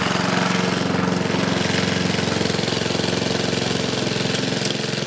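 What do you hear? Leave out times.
Vintage Goodall walk-behind lawn mower with a 3 HP four-stroke Briggs & Stratton engine running steadily under load as it cuts long grass.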